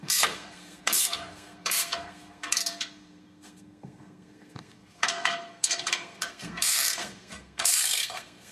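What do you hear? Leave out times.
Hand ratchet wrench tightening the bolts of a Front Runner aluminium roof rack's slats.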